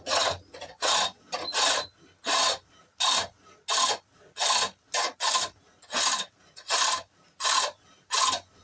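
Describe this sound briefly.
Pole lathe turning a cherrywood bowl blank.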